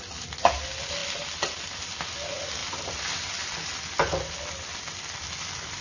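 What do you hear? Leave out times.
Green-chickpea batter pancake (cheela) sizzling steadily in hot oil in a non-stick frying pan.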